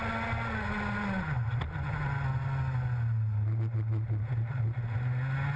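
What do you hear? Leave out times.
Rotax Max 125cc two-stroke kart engine running at racing speed.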